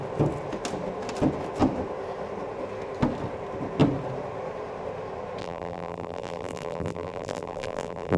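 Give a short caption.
Steel rear wing panel of a Fiat Dino being levered and pulled to break it free of its old spot welds: irregular metallic knocks, clicks and creaks, over a steady hum.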